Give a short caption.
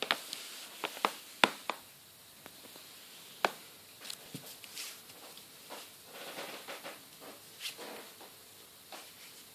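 Cardboard tube of an 8-shot Roman candle being handled and turned over on a tiled floor.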